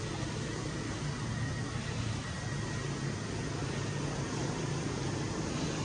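Steady low rumble with an even hiss over it, and a single short click just after the start.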